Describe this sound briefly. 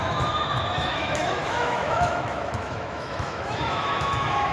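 Volleyball rally on a hardwood court: sneakers squeak against the floor and the ball is struck now and then, with voices of players and spectators.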